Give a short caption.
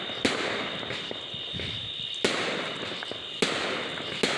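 Fireworks going off close by.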